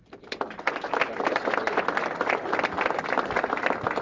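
Audience applauding, starting about half a second in and carrying on steadily.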